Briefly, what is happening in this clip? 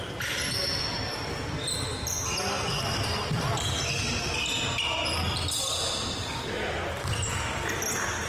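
Basketball game on a hardwood gym floor: the ball bouncing as it is dribbled, repeated short high-pitched sneaker squeaks, and indistinct player voices.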